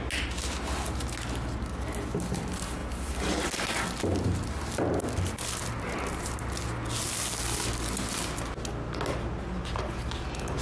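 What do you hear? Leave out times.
Clear plastic shrink wrap crinkling and tearing as it is peeled off a cardboard box, with scattered sharp clicks and taps of hands on the box.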